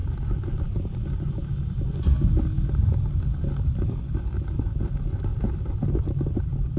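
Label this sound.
street ambience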